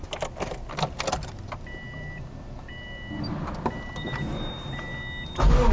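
Subaru STI ignition switched on for a cold start: a dashboard chime beeps four times, about once a second, over a faint hum. Near the end the starter motor begins cranking the cold, ethanol-fuelled engine.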